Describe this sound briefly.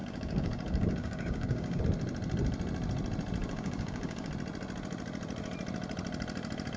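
Two-wheel walking tractor's single-cylinder diesel engine running under load as it tows a loaded trailer through deep mud.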